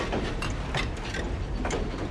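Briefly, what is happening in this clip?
Steel passenger coaches rolling slowly past, their wheels clicking over the rail joints.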